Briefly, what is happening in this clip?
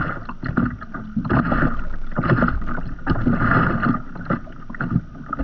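Sea water lapping against the hull of a drifting kayak: a constant, irregular patter of small splashes and slaps close to the microphone.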